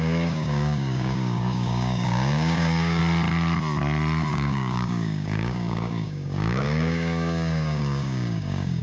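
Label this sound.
ATV engine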